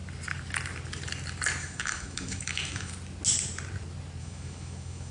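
Small plastic containers being handled: light clicks and rustles, then one sharp plastic click about three and a half seconds in. A faint low hum runs underneath.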